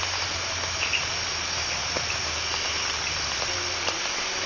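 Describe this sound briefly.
Jungle insects chorusing.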